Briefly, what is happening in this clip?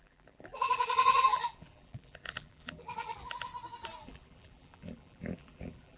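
Goats bleating.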